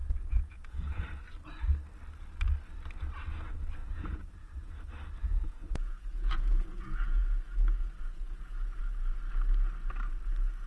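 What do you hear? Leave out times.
Snowmobile engines running, with wind and snow noise on a helmet-mounted camera.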